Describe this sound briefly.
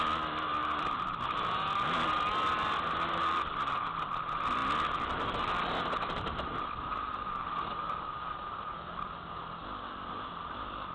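Motocross dirt bike engine revving, its pitch rising and falling as the throttle is opened and closed, heard from a helmet-mounted camera.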